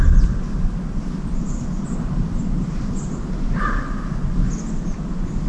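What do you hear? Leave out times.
Woodland ambience with a low wind rumble.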